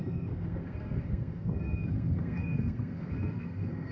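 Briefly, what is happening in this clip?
Tracked demolition excavator running its engine as it works a rubble pile.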